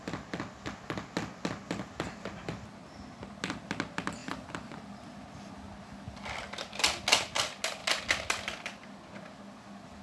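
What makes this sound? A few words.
plastic toys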